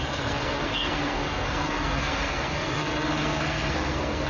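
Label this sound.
road traffic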